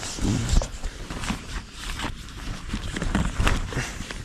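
Footsteps and rustling as a person moves about, a run of irregular short crunches and knocks.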